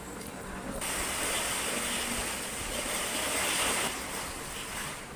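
Steady hiss of rain, much louder for about three seconds from a second in, with a short click at the very start.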